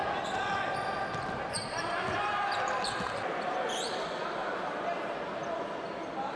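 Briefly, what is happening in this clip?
Basketball court sound in a large arena hall.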